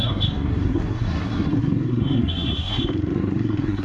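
Motorcycle with a loud exhaust running under way, its engine note mostly steady and wavering briefly in the middle.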